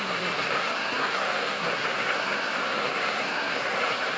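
Flooded creek water rushing over rocks in turbulent rapids, a loud, steady wash of churning water from a stream in spate after heavy rain. A faint low hum drops in pitch about half a second in.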